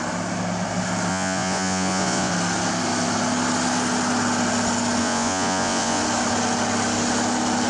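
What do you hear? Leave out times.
Diesel engine of a Komatsu crawler excavator running steadily under load as it digs.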